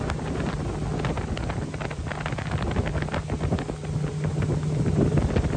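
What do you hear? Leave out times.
Motorboat underway: wind buffeting the microphone in gusts over the steady low drone of the boat's engine and the rush of water from its wake.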